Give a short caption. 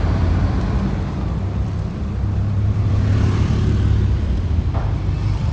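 A large coach bus's engine running as the bus creeps forward at low speed.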